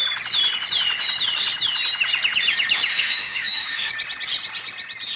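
A chorus of small birds chirping. Many quick, high, falling chirps overlap, and from about halfway through they turn into a faster, denser twittering.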